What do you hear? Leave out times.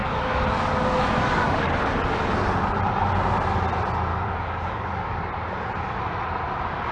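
Steady freeway traffic noise: cars and trucks passing at speed.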